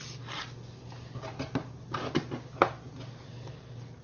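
Aluminium bottom case of a 2018 15-inch MacBook Pro being pressed down by hand so its retaining clips snap into place: a few faint clicks and taps between about one and a half and three seconds in, the sharpest near three seconds.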